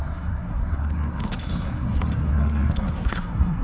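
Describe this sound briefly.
Metal climbing hardware clinking and jingling in scattered clicks as a climbing rope is coiled, over a steady low engine drone.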